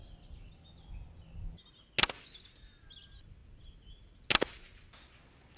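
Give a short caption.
BSA Scorpion SE .22 pre-charged pneumatic air rifle firing pellets.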